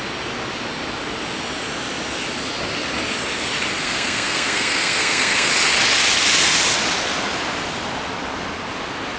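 A vehicle passing on a snowy street: its tyre hiss swells to a peak a little past the middle and fades, over a steady hum of city traffic.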